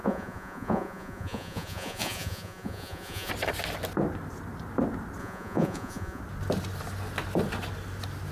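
A woman's footsteps striking a hard floor at a walking pace. They pause for a couple of seconds while sheets of paper are handled and rustled, then resume with about five more steps approaching. A low steady hum runs underneath.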